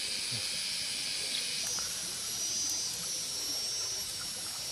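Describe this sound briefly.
A steady high-pitched drone of insects in the woods, with a few faint crackles from a small stick campfire.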